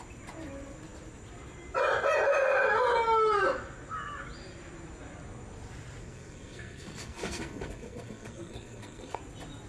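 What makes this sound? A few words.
rooster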